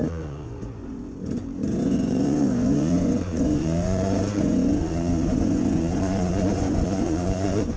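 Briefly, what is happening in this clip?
Dirt bike engine under load on a steep hill climb, revving up and down over and over as the throttle is worked, with occasional knocks and clatter from the bike over the rough trail.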